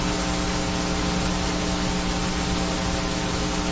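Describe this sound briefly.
Steady electrical hum made of several held tones, over a constant hiss: the background line noise of the recording.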